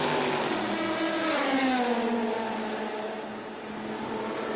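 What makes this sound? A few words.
race car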